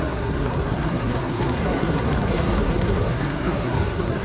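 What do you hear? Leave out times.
Car driving on a road in storm-force wind: a steady rumble of engine and tyres, with wind gusting against the car.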